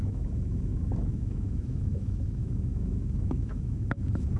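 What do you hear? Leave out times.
Steady low rumble aboard a small boat at sea.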